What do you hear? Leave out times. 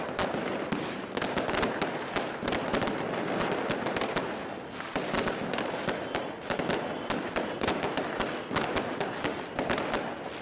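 A dense, loud barrage of aerial fireworks: many overlapping bangs and crackles from bursting shells and firecrackers.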